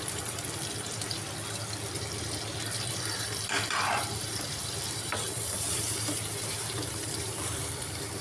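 Onions, green chillies and tomatoes frying in mustard oil in a non-stick frying pan, with a steady sizzle. About three and a half seconds in, a wooden spoon knocks twice against the pan as stirring begins, then clicks once more lightly a moment later.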